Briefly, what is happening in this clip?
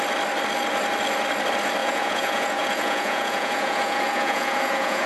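A Cincinnati horizontal milling machine running steadily, its spline cutter turning on the arbor while it mills splines in 4340 steel axle shaft stock.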